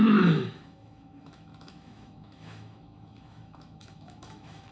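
A man's brief vocal sound, then a quiet stretch with a few faint, scattered clicks and light rustling from his hands at the desk, over a faint steady hum.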